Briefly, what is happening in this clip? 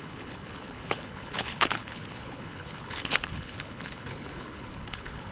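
Woven bamboo baskets creaking and crackling as they are handled, with a catch of crabs, snails and fish shifting inside. Scattered sharp clicks over a faint steady hiss.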